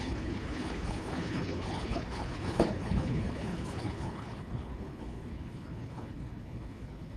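Inside a Swiss SBB passenger train carriage: steady rumble and running noise of the train, with a single sharp knock about two and a half seconds in.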